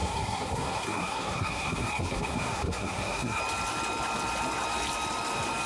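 Electric boat motor running with a steady whine that creeps slightly up in pitch, over rushing and splashing water.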